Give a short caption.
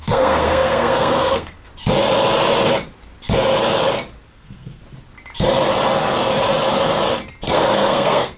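Bernzomatic handheld propane torch fired in short bursts.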